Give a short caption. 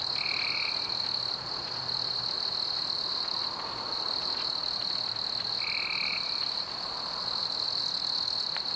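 Background chorus of insects and frogs calling: a steady high-pitched trill broken by brief gaps.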